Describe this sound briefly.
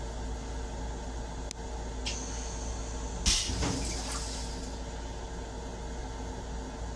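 Railcar restroom toilet flushing into its stainless steel bowl.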